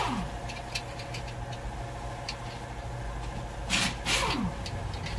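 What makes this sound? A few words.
rag wiping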